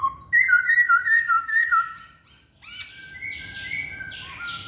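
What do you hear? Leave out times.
Masked laughingthrush (poksay Hongkong) singing.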